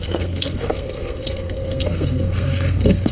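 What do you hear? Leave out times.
Close-up sound of a rock climber on the move: hands and shoes scraping on rock and climbing gear clinking, over a steady low rumble.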